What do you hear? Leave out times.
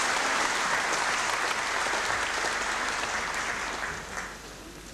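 Audience applauding in a large hall.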